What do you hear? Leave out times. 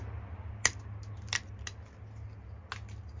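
Pressure flaking a Flint Ridge flint biface with an antler flaker against a leather pad: scattered sharp clicks as flakes snap off the edge, about a dozen in all.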